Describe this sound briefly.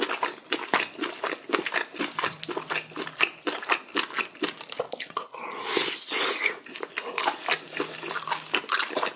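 A person chewing crunchy kimchi close to the microphone: a continuous run of wet crunches.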